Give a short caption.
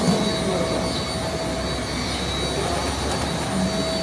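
Steady city street background noise: an even wash of sound with a faint constant hum running through it.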